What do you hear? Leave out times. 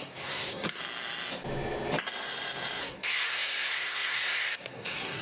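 Metalworking sounds cut together with abrupt changes.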